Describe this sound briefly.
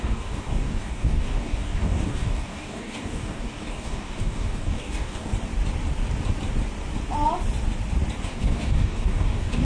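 Steady low rumbling noise, rising and falling in strength.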